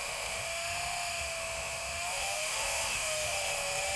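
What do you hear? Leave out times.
Hand-built Arctic Cat 440 air-cooled twin-cylinder two-stroke engine on a dyno with hand-built expansion-chamber pipes, revving up in steps with a couple of brief dips in pitch.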